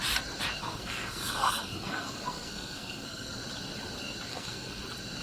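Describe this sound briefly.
A person eating rice in soup from a bowl with chopsticks. There are two sharp chopstick clicks against the bowl early on.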